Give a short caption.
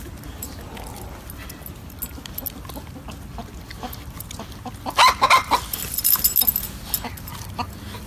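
A dog gnawing and tearing raw meat off bones, with frequent small wet chewing clicks and crunches.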